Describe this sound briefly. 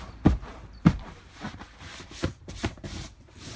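Upholstered seat cushions being pushed, shifted and pressed into place: soft rustling and shuffling with a series of dull thumps and knocks.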